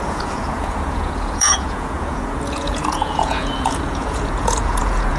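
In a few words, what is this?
beer pouring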